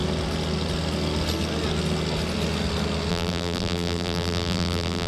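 Boat's diesel engine running steadily, a low even hum with no change in speed.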